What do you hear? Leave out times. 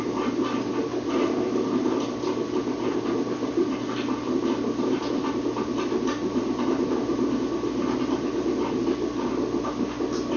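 A steady mechanical hum with several fixed tones, with many faint, short ticks and scratches scattered over it.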